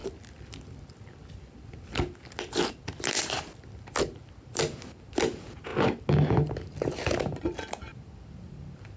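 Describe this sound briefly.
A large lump of thick slime being squeezed, stretched and kneaded by hand, giving irregular sharp pops and crackles, some in quick runs.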